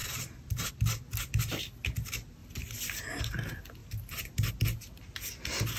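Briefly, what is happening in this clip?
A hand-held sanding tool scratching over the edges of die-cut paper pieces in short, irregular strokes, distressing the edges so the white core of the paper shows.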